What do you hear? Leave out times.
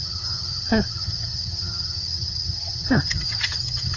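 Steady high-pitched insect chorus, like crickets, over a low outdoor rumble.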